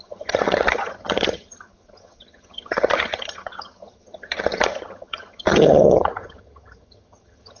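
Male summer tanager bathing in a shallow pond, splashing in short bouts every second or two, with the loudest splash about six seconds in.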